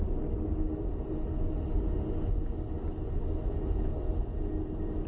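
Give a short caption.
Amtrak Southwest Chief passenger train running at speed, heard from inside the coach: a loud, steady rolling rumble of wheels on rail with a steady hum running through it.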